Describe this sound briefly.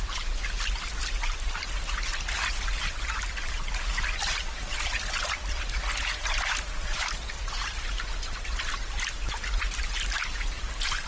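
Aquarium water trickling and bubbling in many small, irregular splashes, over a steady low hum.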